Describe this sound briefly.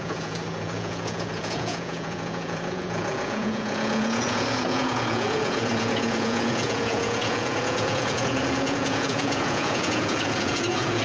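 Tractor engine running while pulling a tine stubble cultivator through soil.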